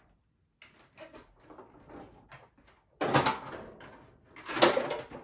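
Handling noises from a Hoover Anniversary upright vacuum being moved and set down with its motor off: soft knocks and rustles, then two louder scraping clunks about three and four and a half seconds in.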